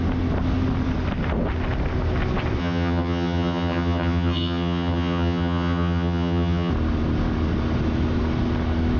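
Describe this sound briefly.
Bajaj Pulsar 150's single-cylinder engine running at road speed, with wind rushing over the microphone.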